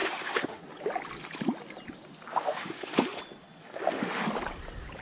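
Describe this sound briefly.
River water sloshing and splashing around a wading angler's legs in irregular bursts.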